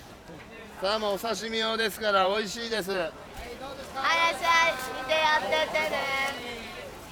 Soundscapes > Urban
Ueno fishmarket (Tokyo)
Recorded in Ueno Fishmarket Tokyo 2015. With recorder Sony PCM D50 <3.
ambience, ambient, field-recording, fishmarket, japan, lively, market, people, taiko, tokyo, ueno